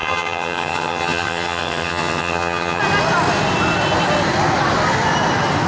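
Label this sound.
car horn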